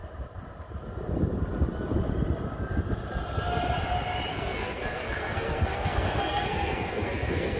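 Electric multiple-unit passenger train passing on a nearby track: a rumble of wheels on rails that builds about a second in and stays loud, with a whine held over it through the middle.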